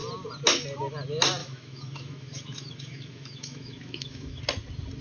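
Sharp cracking strikes of a blade chopping at a bamboo pole: three near the start, a pause, then a quicker few near the end.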